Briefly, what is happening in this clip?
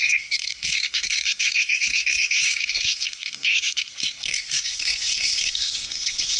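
Swallows twittering.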